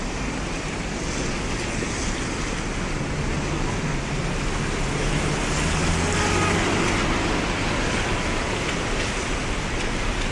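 Rainy city street traffic: tyres hissing on wet asphalt over a steady traffic hum. A van's engine passes close, swelling from about three and a half to seven and a half seconds in.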